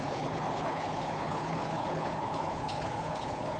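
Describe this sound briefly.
SMRT C151C Kawasaki-CRRC Sifang electric multiple unit running at speed between stations, heard from inside the passenger car: a steady rumble of wheels on rail with a faint whine that wavers slightly in pitch and a few light clicks.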